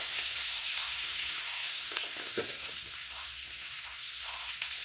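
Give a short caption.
Sliced onions with green chilli and fennel seeds sizzling in hot oil in a kadai, stirred with a metal spatula that scrapes and taps against the pan: onions being fried until they change colour.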